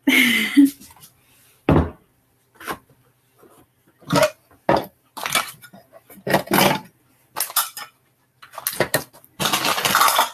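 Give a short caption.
Kitchen handling sounds: a series of knocks and clinks of a crock pot lid and dishes.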